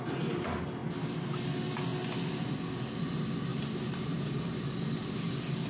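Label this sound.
tap water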